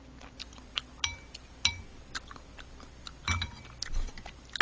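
Chewing and mouth sounds close to the microphone, with sharp clinks of a metal spoon and chopsticks against a ceramic soup bowl, the loudest clinks about three and a half seconds in and near the end.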